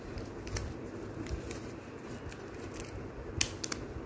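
Small scissors snipping paper: a few faint, sharp snips, with two or three clearer ones close together about three and a half seconds in.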